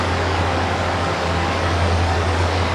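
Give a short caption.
Excavators' diesel engines running steadily, heard as a constant low rumble under a heavy, even hiss.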